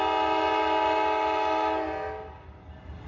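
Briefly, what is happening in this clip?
Two Norfolk Southern GE C44-9W diesel locomotives passing.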